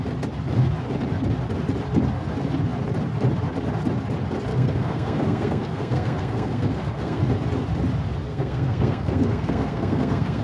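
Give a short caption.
Heavy rain drumming on a car's roof and windscreen, heard from inside the cabin as a dense, steady patter with a low rumble.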